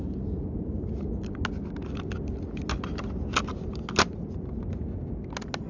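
Irregular sharp clicks and taps over a low, steady background hum, the loudest click about four seconds in.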